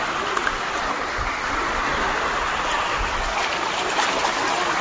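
Floodwater rushing along a street: a steady, even rush of moving water.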